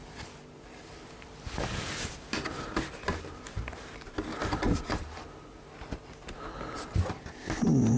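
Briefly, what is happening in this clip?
An LG Gram 16-inch laptop's bottom cover being handled and pried at by hand: scattered clicks, knocks and short scrapes against its edges and tabs.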